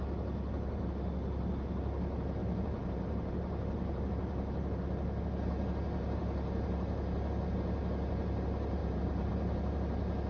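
Volvo A40 articulated dump truck's diesel engine idling steadily, a constant low drone.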